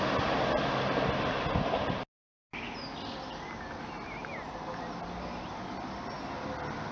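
A train moving away, its rumble fading, cut off abruptly about two seconds in. After a brief silence, quiet outdoor ambience follows with a few bird chirps.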